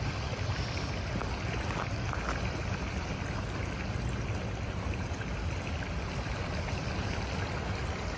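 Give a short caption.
Rain-swollen creek flowing steadily, under a low rumble of wind on the microphone.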